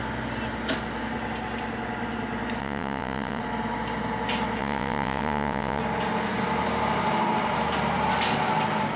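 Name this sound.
truck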